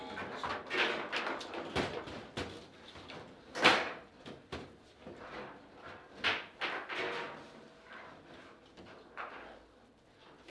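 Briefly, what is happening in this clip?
Table football in play: the hard ball struck by the plastic men, rods sliding and banging against the table, giving irregular sharp knocks and clacks.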